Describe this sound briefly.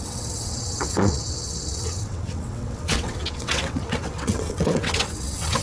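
Handling noise at an open cardboard box.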